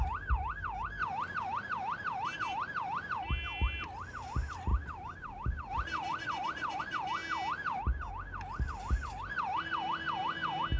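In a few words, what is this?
ambulance siren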